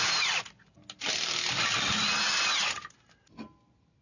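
Impact wrench running on a car's 21 mm wheel lug nuts in two bursts, the second about two seconds long, with a whine that drops in pitch as each burst winds down.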